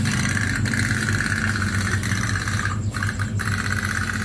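Otok-otok (pop-pop) toy boat running, its candle-heated tin boiler giving a steady, rapid putt-putt.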